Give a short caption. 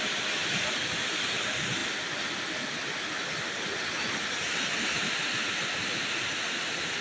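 Rain-flooded river rushing through a narrow rock gorge.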